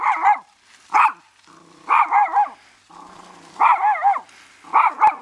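Small terrier barking in quick, high-pitched volleys of two to four yaps, five volleys in all, with low growls rumbling between them.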